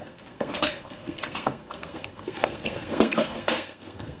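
Chopsticks and tableware clicking and knocking against plates and delivery containers while eating, a sharp click at the start and scattered lighter clicks after.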